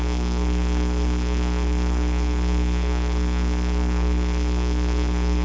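Steady electrical mains hum: a low, unchanging hum with a stack of higher overtones, and no other sound.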